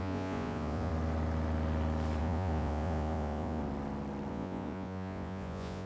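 Paramotor engine and propeller running steadily in flight, the note and level slowly easing lower.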